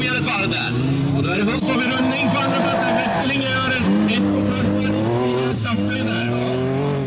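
Several bilcross race cars' engines revving on a dirt track, their notes rising and falling as they accelerate and lift off.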